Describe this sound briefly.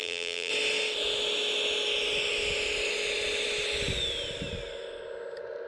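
Electric hydraulic pump of an RC Liebherr A918 wheeled excavator whining steadily while the arm lifts and moves a load.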